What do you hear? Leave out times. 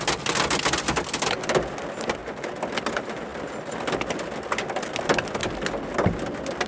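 Heavy rain drumming on a car's roof and windscreen, heard from inside the cabin as a dense patter of individual drop impacts.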